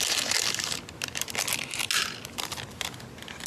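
A small translucent packet crinkling as it is handled. The crinkling is dense for the first second, then thins to scattered small clicks, with one sharp click about two seconds in.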